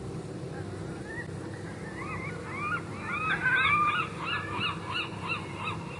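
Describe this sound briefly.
A flock of birds calling, many overlapping rising-and-falling calls over a steady low hum.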